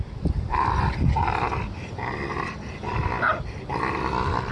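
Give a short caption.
King Charles spaniel puppy growling playfully in short repeated bursts while it wrestles on its back with a hand.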